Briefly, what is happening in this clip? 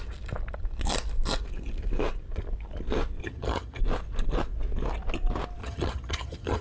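Close-miked eating: crunchy bites and chewing.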